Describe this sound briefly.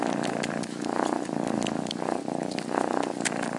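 Grey tabby cat purring steadily while its head is stroked, a sign of contentment.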